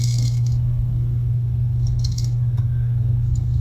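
A 7/8 full hollow-ground straight razor cutting through lathered beard stubble on the neck, a crisp rasping hiss as the blade 'sings'. There is one stroke at the start, another about two seconds in, and a few faint ticks after.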